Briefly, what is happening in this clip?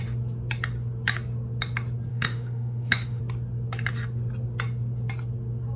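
A spoon repeatedly clicking and scraping against a tub as soft makapuno coconut is scooped out into a mixing bowl.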